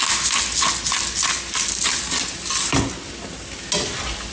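Black pepper mill being twisted over a skillet of chicken livers: a run of crisp grinding strokes, about four a second, for roughly three seconds. A single louder knock follows about four seconds in, over a faint sizzle from the pan.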